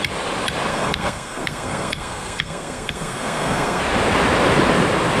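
Knife blade chopping at a small husked coconut, sharp strikes about twice a second, eight or so, stopping about three seconds in. Surf and wind noise swell up after the chopping stops.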